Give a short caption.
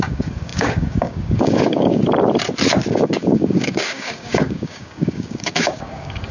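Chef's knife cutting a peeled onion on a wooden cutting board: crisp crunching through the onion.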